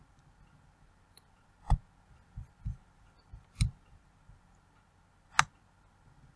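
Computer mouse clicking: three sharp clicks about two seconds apart, with a few soft low knocks between them.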